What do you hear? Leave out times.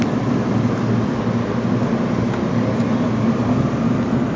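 A JR 113 series electric multiple unit standing at a station platform, giving a steady low hum.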